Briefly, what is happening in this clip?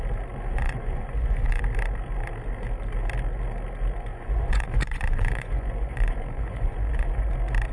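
Bicycle ridden on a dirt and gravel road, heard from a camera mounted on the bike: a steady rumble of tyres and wind on the microphone, with frequent small knocks and rattles over the rough surface.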